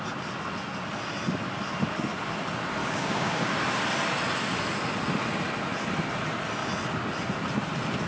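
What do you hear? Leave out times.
Road and tyre noise heard inside a car's cabin at highway speed.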